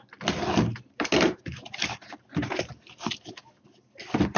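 A cardboard shipping case torn open by hand: a series of about six short rips and scrapes of cardboard, with the case pulled off the boxes inside.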